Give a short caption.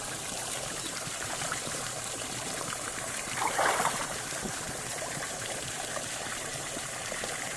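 A jet of water arcing from a spout into a swimming pool, splashing and trickling steadily onto the surface.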